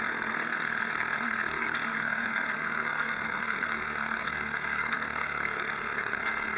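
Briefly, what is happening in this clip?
Maytag Model 72 twin-cylinder two-stroke washing-machine engine running at a steady speed while powering a homemade motor bicycle along. The sound is loud and even throughout.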